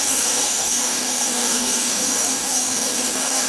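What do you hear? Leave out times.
Homemade wide-cut bandsaw mill, its electric motor driving the band blade through belts, sawing a very wide cut across elm cants laid side by side: a steady sawing hiss with a humming tone. It is loaded but not straining, with no squealing from slipping belts.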